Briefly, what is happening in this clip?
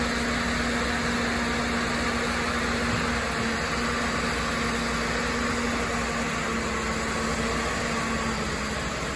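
Caterpillar 319D excavator's diesel engine running steadily under working load, with a steady drone from its engine and hydraulics as it swings and loads soil.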